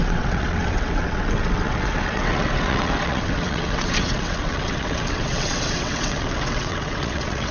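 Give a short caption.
A four-wheel drive driving slowly along a dirt track, heard from inside the cab.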